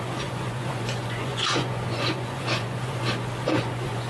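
A person chewing food close to the microphone: a run of short crisp clicks and crunches, the loudest about one and a half seconds in, over a steady low hum.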